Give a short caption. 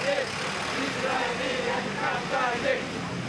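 A box truck driving past close by: steady engine and road noise, with the voices of a crowd over it.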